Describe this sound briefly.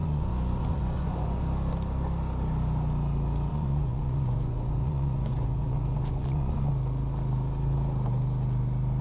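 ATV engine running at low trail speed.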